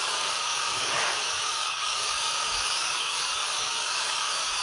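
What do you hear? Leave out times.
Mini RC drift car's hard tyres hissing and scrubbing across a tiled floor as the rear-wheel-drive car slides sideways through corners.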